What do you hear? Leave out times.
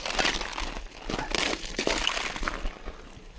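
Wind buffeting an action camera's built-in microphone, which has no windscreen, along with bicycle tyres rolling over a muddy track.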